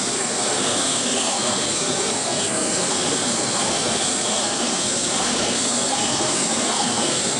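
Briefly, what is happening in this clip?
Automatic wire-mesh welding line running.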